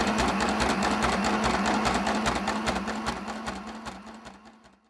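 Janome Sew Mini sewing machine running unthreaded on a zigzag stitch, its needle punching holes through cardstock: a steady motor hum with rapid, even needle clicks. It fades and stops about four and a half seconds in.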